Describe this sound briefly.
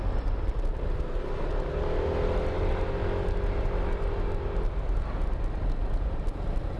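Motorcycle engine running while riding at low speed, with wind rumbling on the microphone. The engine note rises and falls several times in the first part.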